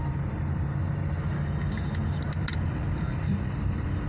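A car driving, heard from inside its cabin: a steady low rumble of engine and road noise, with a few light clicks about two seconds in.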